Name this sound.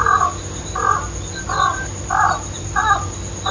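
bird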